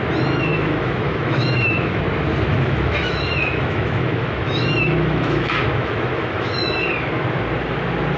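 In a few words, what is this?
kitten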